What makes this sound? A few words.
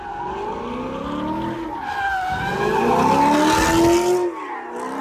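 car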